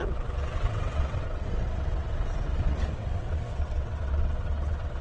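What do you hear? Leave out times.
Cab of a Maruti Suzuki Super Carry mini truck on the move: its 793 cc two-cylinder turbo-diesel engine running with a steady low rumble under road noise.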